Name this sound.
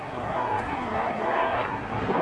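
jet engine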